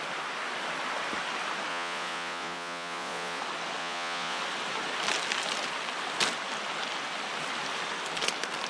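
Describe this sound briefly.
A steady rushing hiss, with scattered short clinks and knocks from a steel chain handrail and hands on rock.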